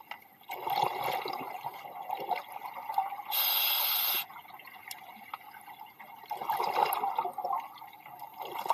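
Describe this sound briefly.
Scuba diver breathing underwater through a regulator.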